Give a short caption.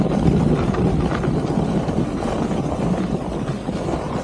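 Wind rushing over the microphone of a skier moving downhill, a steady low rush mixed with the hiss of skis sliding on groomed snow.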